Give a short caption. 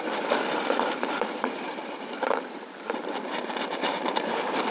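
Steady rushing of air on the microphone of a paraglider in flight, with a few sharp knocks.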